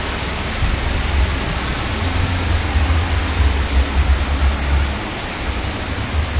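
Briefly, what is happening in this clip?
Heavy rain falling steadily, a continuous even hiss, with a low rumble that comes and goes.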